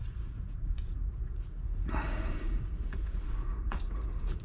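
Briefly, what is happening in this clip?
Scattered small metallic clicks and taps of hand work on the motorcycle as a 10 mm bolt is fitted and tools are handled.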